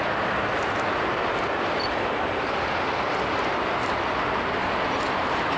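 Steady jet engine rush from an Airbus A380's Rolls-Royce Trent 900 turbofans at low taxi power, an even rushing sound without a clear whine.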